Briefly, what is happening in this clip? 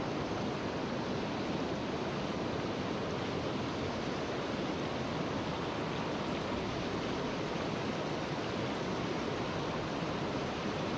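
Fast, shallow river riffle rushing over stones: a loud, steady wash of turbulent water that does not let up.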